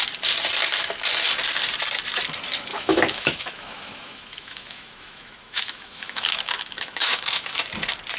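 Thin iridescent Angelina film crinkling and rustling as it is unrolled, handled and laid over fibres. Dense crinkling for the first few seconds, a quieter pause, then sharper crackles again from about six seconds in.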